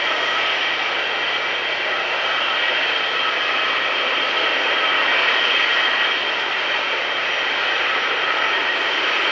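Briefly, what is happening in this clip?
Boeing 737 MAX's CFM LEAP-1B turbofans running, a steady jet whine with high fan tones.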